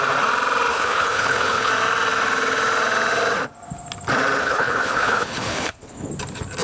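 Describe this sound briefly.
Cordless drill driving a 2¼-inch hole saw through a 3/4-inch-thick wood board, the motor running with a steady whine.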